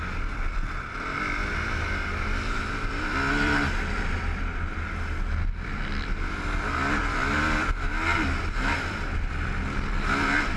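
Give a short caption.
Can-Am DS450 quad's single-cylinder four-stroke engine revving up and down under racing load, with heavy wind rumble on a helmet-mounted microphone and scattered knocks from the rough track.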